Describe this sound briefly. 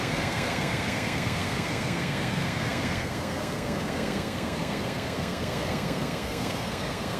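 Floodwater in a river in spate rushing over a weir and through the channel below.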